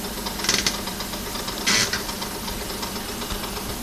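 Steady low mechanical hum, with two brief hissy rustles about a second and two seconds in.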